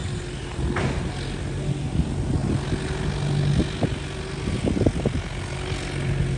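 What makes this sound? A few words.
tractor engine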